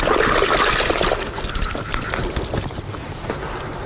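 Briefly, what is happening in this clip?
Water pouring and trickling out of a mesh fishing keepnet as it is lifted and drained over a bucket.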